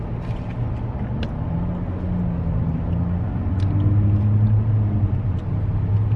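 Car cabin noise: a steady low hum that strengthens about halfway through, with a few soft clicks.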